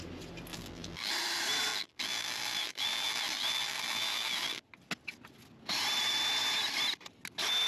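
A 20-volt cordless drill spinning a wire cup brush against a steel brake caliper bracket, scrubbing rust and buildup out of the clip channels. It runs in several bursts of one to two seconds with short pauses between them, a motor whine over the scratchy brushing.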